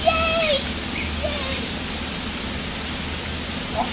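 A short high-pitched vocal sound near the start that falls in pitch at its end, then a faint outdoor background with a thin steady high-pitched whine and a low rumble.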